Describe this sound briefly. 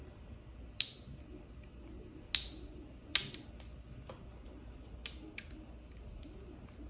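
Irregular sharp clicks and clinks of cylindrical LiFePO4 cells, their metal tabs and plastic holders being handled and knocked together while the pack is taken apart.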